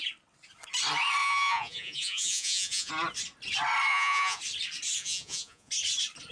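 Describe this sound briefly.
Chickens squawking and clucking.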